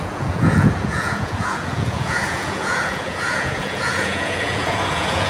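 Crows cawing, a run of short repeated calls, over low thumps of walking and the phone being carried, loudest about half a second in.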